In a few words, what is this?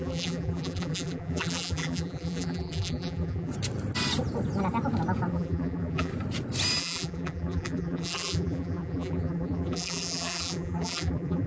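power drill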